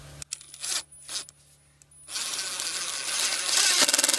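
Red cordless impact driver driving a stainless trim-head screw into a wooden door jamb: the motor runs up about two seconds in, and near the end it hammers in a rapid rattle, the loudest part.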